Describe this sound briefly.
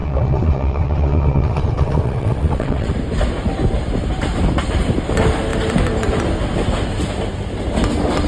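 Passenger train running, heard from inside a crowded carriage: a steady low rumble of wheels on rail with clickety-clack and rattling.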